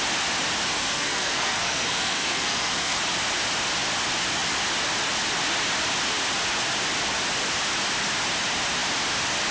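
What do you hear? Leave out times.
Tortum Waterfall: a large waterfall's falling water and spray making a loud, steady, unbroken rush.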